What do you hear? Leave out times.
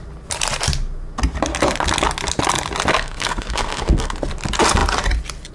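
Wrapped trading-card packs and the cardboard retail box crinkling and rustling as the packs are pulled out by hand, with frequent sharp crackles and scrapes of cardboard.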